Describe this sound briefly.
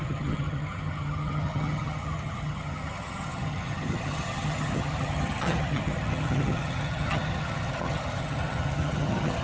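Diesel engine of a dump truck running steadily with its bed raised, tipping a load of dirt.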